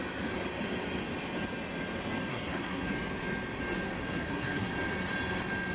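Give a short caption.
Long CN freight train of tank cars rolling steadily past: continuous rumble and clatter of steel wheels on the rails, with a steady high-pitched tone running under it.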